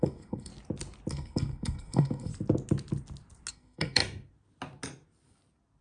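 Metal spoon scraping and tapping in a metal baking pan as a thick filling is spread, in quick repeated strokes about three a second, then two louder scrapes about three and a half and four and a half seconds in.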